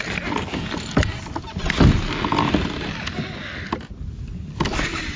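Casting and retrieving a lipless crankbait on a baitcasting rod from a kayak: a few sharp knocks, the loudest about two seconds in, then the reel being cranked with a steady hiss.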